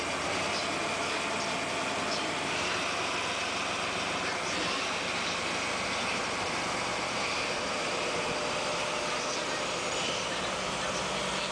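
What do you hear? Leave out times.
Diesel locomotive's engine running steadily as it hauls a train of unpowered new E353 series electric cars slowly past.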